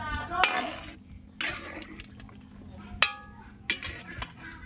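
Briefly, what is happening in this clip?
Metal spatula clinking and scraping against a wok as chunks of pork are stirred, in irregular knocks.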